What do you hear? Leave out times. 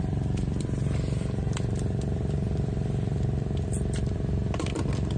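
A steady, unchanging engine drone in the background.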